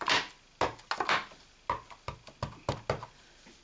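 Clear acrylic stamp block being set down, pressed and lifted on cardstock over a grid mat: a run of irregular light taps and knocks, about a dozen in four seconds.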